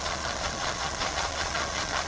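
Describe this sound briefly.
New Holland combine harvester running while unloading wheat through its auger: a steady hiss of pouring grain over the low drone of the engine.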